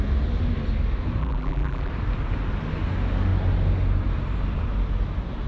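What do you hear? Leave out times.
Street traffic: a car passes.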